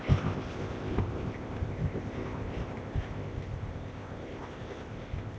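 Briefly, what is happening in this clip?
Wind buffeting the microphone over the wash of surf, with a spinning reel being cranked steadily and a few sharp clicks.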